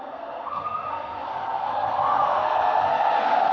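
Large crowd cheering and shouting, swelling steadily louder.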